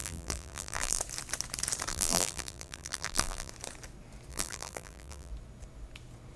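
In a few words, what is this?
card pack wrapper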